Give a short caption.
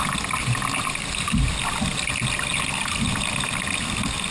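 Sea kayak being paddled on calm water: soft splashes and drips from the paddle blades, with irregular low thumps and a few sharp knocks.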